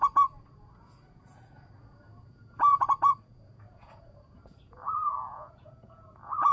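Zebra dove (perkutut) singing: three quick bursts of staccato coos, each about four rapid notes, a few seconds apart, with a softer, drawn-out coo between the second and third.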